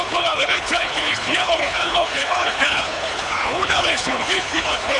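Spanish-language TV football commentary: a commentator talking continuously over a steady background of stadium noise.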